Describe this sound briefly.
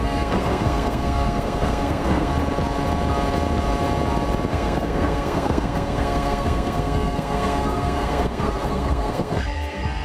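Piaggio Ciao moped's tuned single-cylinder two-stroke engine, fitted with a Malossi 46.5 mm cylinder kit and an MHR reed valve, running at steady high revs under way, with wind on the microphone.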